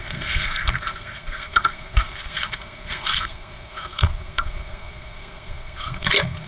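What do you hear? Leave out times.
Handling noise of a camera on a fishing line being lowered over a boat's stern: clicks, knocks and scrapes.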